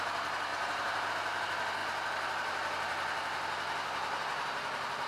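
2014 Honda CBR500R's parallel-twin engine idling steadily.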